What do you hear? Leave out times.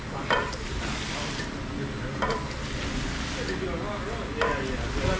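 Metal squeegee pushing wet shampoo foam across a wool rug: a steady fizzing hiss of the lather.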